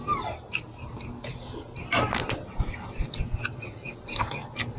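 Close-miked eating sounds: soft mouth clicks and chewing while eating rice by hand, with a quick cluster of louder sharp clicks about two seconds in.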